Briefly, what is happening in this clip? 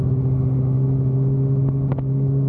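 Snowmobile engine running at a steady cruising speed.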